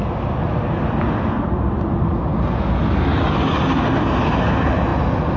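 A heavy vehicle passing on the road: its noise swells to a peak about four seconds in and then eases off, over a steady low rumble.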